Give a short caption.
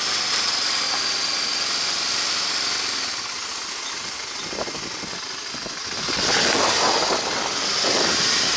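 Motorcycle engine running on a slow ride through town, with road and wind noise.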